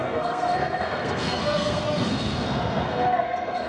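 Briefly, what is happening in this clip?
Basketball bouncing on an indoor court amid the crowd's voices and shouts echoing in a large gym.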